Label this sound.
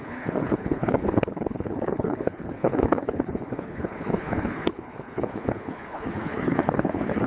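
wind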